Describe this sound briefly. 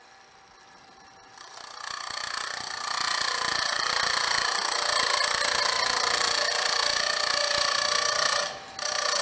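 Small wood lathe spinning a mesquite duck-call blank on a mandrel while a turning tool cuts it. A faint steady motor whine comes on first.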